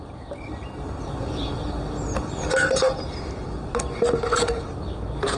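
Metal tool prying the lid off a metal tin of wood filler: a few short clusters of sharp metallic clicks and clinks, starting about two and a half seconds in.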